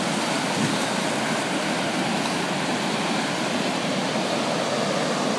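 Ocean surf washing on the shore, a steady, even rush.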